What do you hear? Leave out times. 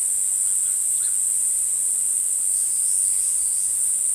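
Steady high-pitched drone of insects, unbroken throughout, with a few faint short chirps scattered here and there.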